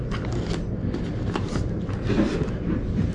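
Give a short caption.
Handling noise: rustling, crinkling and light clicks as items and a carried bag are moved around, over a steady low hum.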